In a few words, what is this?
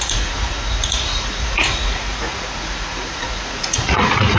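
computer mouse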